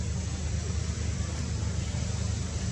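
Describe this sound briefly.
Steady low motor hum with a constant hiss over it and a faint high whine, not changing in level.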